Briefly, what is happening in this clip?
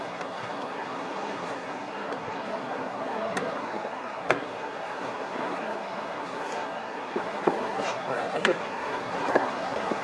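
Scattered small clicks and taps of rubber trunk weather stripping and plastic trim being pressed back onto the trunk opening by hand, over a steady background of shop noise.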